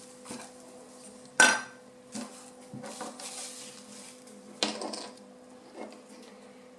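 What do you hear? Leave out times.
Small plastic toy furniture pieces handled and set down on a wooden tabletop: scattered light clicks and clacks.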